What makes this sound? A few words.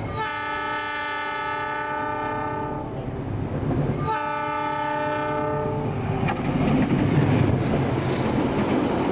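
passing train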